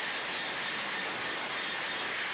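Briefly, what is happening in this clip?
Eurostar Class 373 high-speed electric train passing at speed.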